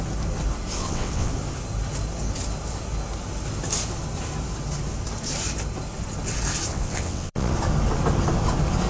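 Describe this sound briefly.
Moscow monorail train running between stations, heard from inside the car.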